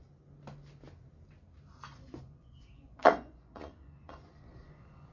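A 15-inch speaker driver being set down and shifted into place on top of a wooden speaker box: scattered knocks, clicks and rubbing, with one louder knock about three seconds in. A faint low hum runs underneath.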